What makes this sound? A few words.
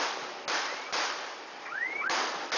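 fireworks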